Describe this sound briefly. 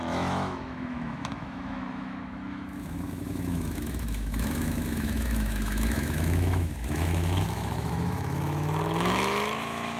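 Muscle-car V8s accelerating hard away one after another. First a Ford Mustang Shelby GT350's flat-plane-crank V8 revs up in rising sweeps as it pulls out.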